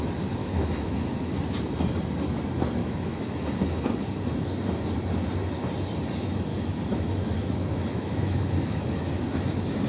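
Steel gondola cars of a freight train rolling past: a steady rumble of wheels on rail, with occasional clicks as the wheels cross rail joints.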